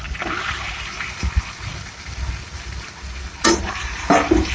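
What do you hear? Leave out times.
Fried potato and raw banana pieces tipped into a wok of cooked spice paste over a faint sizzle, with clicks and knocks of the pieces and a ladle against the wok.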